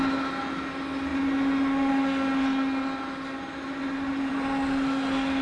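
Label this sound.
vacuum cleaner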